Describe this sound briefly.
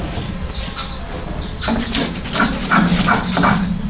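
Cooked maize being ground into masa on an ancient Maya stone metate: the hand stone scrapes and knocks against the grinding stone in repeated back-and-forth strokes. Short high chirps repeat throughout.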